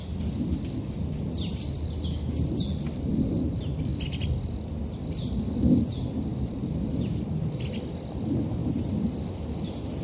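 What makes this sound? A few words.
birds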